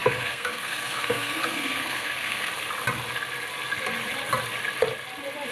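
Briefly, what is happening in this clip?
Chunks of meat sizzling steadily in hot oil in a metal pot, being stirred with a steel ladle.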